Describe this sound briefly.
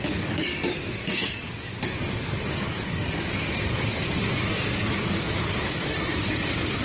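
Train cars rolling past: a steady rumble of wheels on rail with clickety-clack over the rail joints, and now and then a high wheel squeal.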